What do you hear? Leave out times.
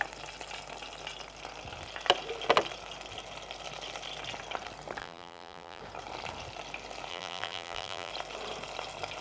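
Batter-coated chicken strips deep-frying in hot oil in a stainless steel pot: a steady sizzle and crackle, the sound that shows the oil is hot enough for the coating to set on the chicken.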